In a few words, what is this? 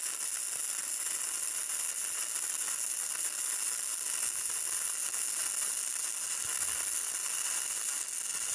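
welding arc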